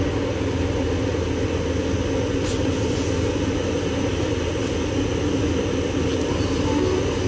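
Steady low hum and rush of a room air purifier's fan running, with a faint rustle or two of glossy photo prints being handled.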